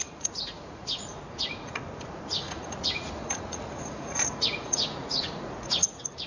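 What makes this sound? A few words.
bird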